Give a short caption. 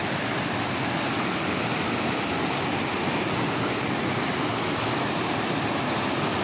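Rushing water of the Druise stream tumbling over boulders, a steady even roar.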